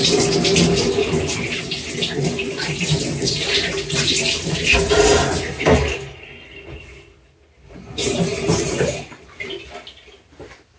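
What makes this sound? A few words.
water tap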